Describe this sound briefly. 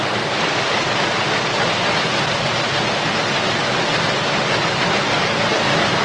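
Textile mill weaving-room machinery, most likely looms, running together in a dense, steady, loud mechanical clatter with a faint steady hum underneath.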